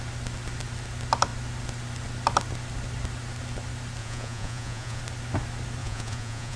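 A few sharp clicks from a computer mouse, some of them in quick pairs, over a steady low hum.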